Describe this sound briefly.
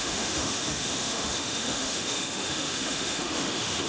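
BR Standard Class 7 'Britannia' two-cylinder Pacific steam locomotive running with its train: a steady hiss of steam over the rumble of the coaches, with the clack of wheels over rail joints.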